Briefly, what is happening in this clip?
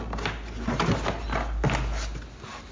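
Handling noise of a 12V cordless drill/driver.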